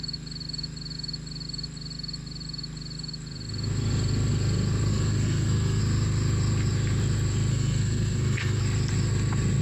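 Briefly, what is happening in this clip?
Outdoor ambience: an insect chirping in a steady, evenly repeating high pulse over a low rumble.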